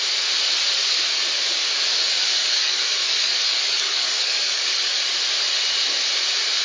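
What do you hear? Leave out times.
Steady, unbroken rushing noise that holds at one level throughout, the sound of air blown by a running motor.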